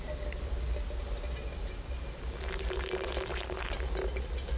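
Hot water poured in a thin stream from a gooseneck kettle into a pour-over coffee dripper: a faint trickle that grows louder about two and a half seconds in.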